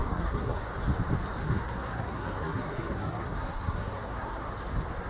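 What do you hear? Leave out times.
Wind blowing through coconut palms, gusting against the microphone.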